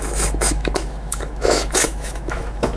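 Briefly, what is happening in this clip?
Close-up eating sounds of a sheep's head being eaten by hand: many sharp wet mouth clicks and smacks.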